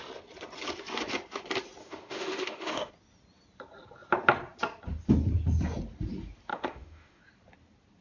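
Wooden puzzle blocks of a Smart Games Day and Night set clacking and scraping as they are handled and slid onto the wooden pegs of their stand: a dense rattle for about three seconds, then a few separate knocks and some dull thumps.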